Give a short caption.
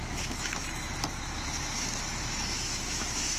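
Split-body rear-loading garbage truck's diesel engine running.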